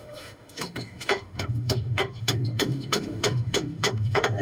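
Ratchet wrench clicking steadily, about four clicks a second, starting about a second in, over a low hum.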